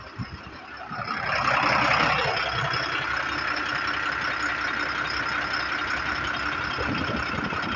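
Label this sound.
truck engine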